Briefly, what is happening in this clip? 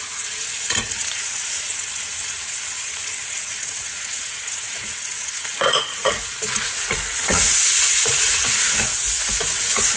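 Meat and onions sizzling in oil in a stainless steel pressure-cooker pot, with a wooden spoon stirring and scraping against the pot.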